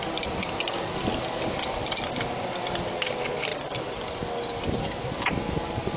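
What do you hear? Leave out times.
Light metallic clinks and rattles from the thin aluminium parts of an electric rice cooker being handled: scattered sharp ticks throughout.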